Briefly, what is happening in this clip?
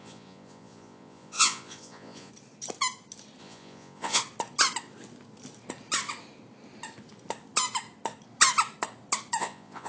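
A pink plush squeaky toy squeaking over and over as a chihuahua bites and chews it.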